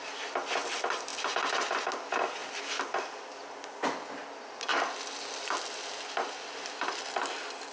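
Cheese quesadillas frying in a little oil in a frying pan over medium-high heat: a steady sizzle with many sharp crackles and pops, thickest about a second in, and one louder crack a little past halfway.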